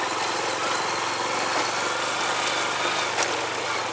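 Small motorcycle engine running at a steady speed while riding along a rough dirt track, with a hiss of wind and road noise over it.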